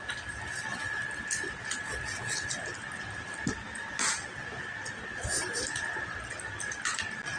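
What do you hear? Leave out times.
Close-miked eating of crispy pata (deep-fried pork leg): chewing with wet mouth clicks, finger licking and scattered sharp crackles from the crisp skin, with a knife working on the meat on a wooden board. A steady faint high tone runs underneath.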